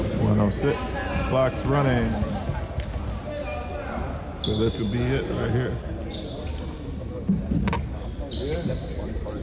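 Basketball bouncing several times on a hardwood gym floor, a free-throw shooter dribbling before the shot, amid spectators' voices in the echoing gym.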